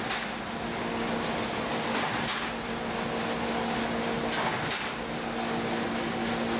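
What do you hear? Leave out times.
Steel wire-mesh welding machine running with a steady hum, broken by irregular sharp metallic clanks from the machine and the steel wire mesh being handled on it.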